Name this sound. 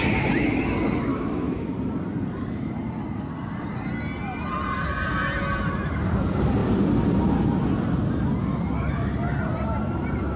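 roller coaster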